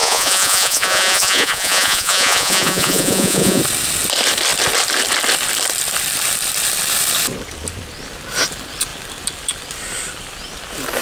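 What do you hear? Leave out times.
Small clams in their shells sizzling and clattering as they are stir-fried with a spatula in a wok over a wood fire, a dense crackle of frying and shell clicks.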